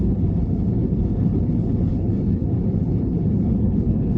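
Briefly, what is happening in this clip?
Steady low rumble inside the cabin of an Airbus A321 taxiing: the engines running at low power and the wheels rolling along the taxiway.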